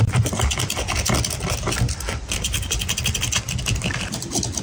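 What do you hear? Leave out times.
A knife scraping scales off small whole fish on a wooden board: a quick, continuous run of rasping strokes, with a few sharper knocks of the blade.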